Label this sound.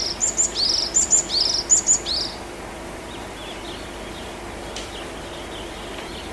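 varied tit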